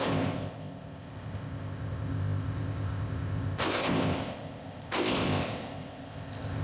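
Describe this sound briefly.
AR-15 rifle fired in semi-automatic, one shot at a time, about twenty shots in three strings with pauses between, each crack ringing off the walls of an indoor range. A steady low hum runs underneath.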